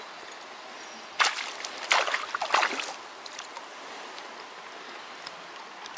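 Creek water running faintly, broken by three loud rushing noises between about one and two and a half seconds in.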